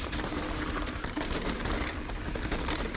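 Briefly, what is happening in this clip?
Wind rushing over a handlebar-mounted action camera's microphone, mixed with mountain bike tyres rolling over dirt and leaves on a fast singletrack descent.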